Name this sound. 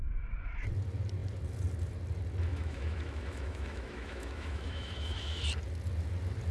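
vehicle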